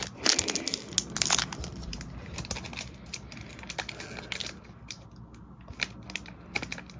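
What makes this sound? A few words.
foil wrapper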